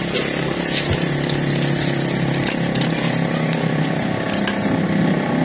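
A steady pitched hum runs throughout, with a few faint metallic clicks from a socket wrench tightening the 10 mm bolt of a scooter's oil pump.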